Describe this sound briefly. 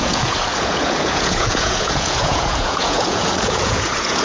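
Steady rush of flowing creek water.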